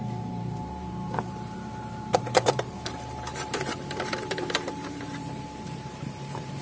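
Metal spoon scraping and clinking against a metal pot and its perforated steamer tray while boiled watercress is scooped out: a cluster of sharp clinks about two seconds in, then lighter taps and scrapes for a couple of seconds more.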